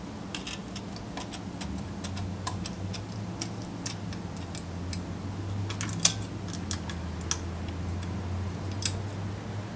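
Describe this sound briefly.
Scattered light metallic clicks and ticks of a feeler gauge blade tapping and sliding under a machinist's steel straight edge laid across an engine block's deck, checking the deck for warpage.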